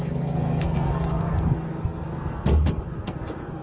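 BMW M5 Competition's twin-turbo V8 idling steadily, with a single sharp clunk about two-thirds of the way through.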